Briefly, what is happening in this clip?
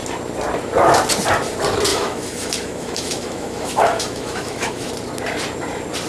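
Dogs vocalizing as they play-wrestle: short separate bursts of dog sounds.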